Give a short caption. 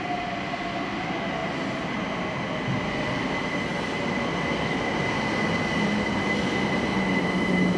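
London Overground Class 378 electric train running into the station and slowing. A whine falls steadily in pitch as it brakes, over a steady high tone, and the rail and wheel noise grows louder as it draws alongside.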